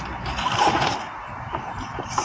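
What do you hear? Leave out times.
Scale RC rock crawler's electric motor and geared drivetrain whirring in several short bursts as it inches up boulders, with its tyres scraping on the rock.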